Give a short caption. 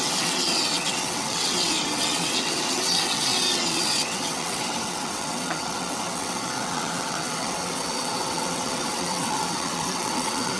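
Apex Forge rotary tool, set to speed 6, running with a carving burr grinding into hard cedar.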